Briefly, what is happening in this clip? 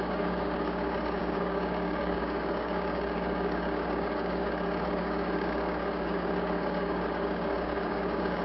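A steady, unchanging machine-like hum made of several held tones, with no change in pitch or loudness.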